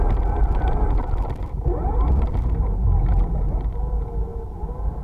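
Off-road RC car's motor and gears whining, rising and falling in pitch with the throttle, over heavy rumble from the wheels on rough ground, picked up by a camera mounted on the car.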